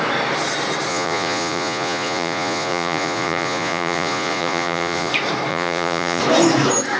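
Steady, dense rushing workshop noise with no clear rhythm. A steady high whine comes in near the end.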